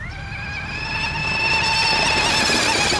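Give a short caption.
Radio-controlled L3 hydroplane speed boat on a timed high-speed run.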